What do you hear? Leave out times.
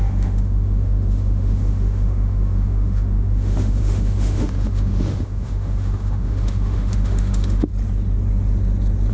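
A large ferry's engines running, a steady deep hum, with short clicks and rustles of fishing tackle and clothing over it.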